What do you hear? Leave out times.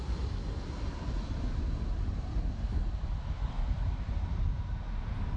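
Jet airliner landing close by: a heavy low rumble of its engines.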